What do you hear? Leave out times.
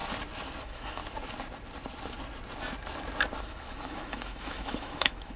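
Fabric of a packed Fox Outdoor buttpack rustling and rubbing as its top is folded over and rolled down by hand.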